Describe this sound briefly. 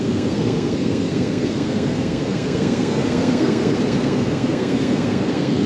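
Steady low rumble of surf and wind, even in level throughout.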